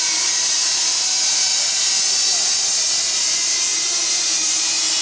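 Eight Cox Tee Dee .010 miniature glow engines running together at high revs, a steady high-pitched whine.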